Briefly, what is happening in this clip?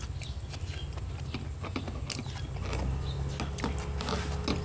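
A person chewing food close to the microphone: irregular wet clicks and smacks of the mouth, over a steady low hum.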